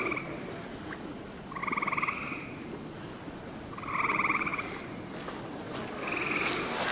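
Frogs calling: short pulsed trills, each under a second long, repeating about every one and a half to two seconds.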